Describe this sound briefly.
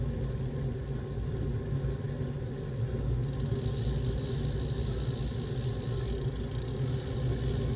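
Wind rumble and road noise picked up by a bike-mounted camera while riding uphill: a steady low rumble with no speech.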